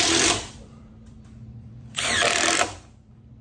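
Cordless Makita impact driver driving a timber screw into a rough-cut wooden joist in two short bursts, about two seconds apart: starting the first screw before the joist hanger goes on.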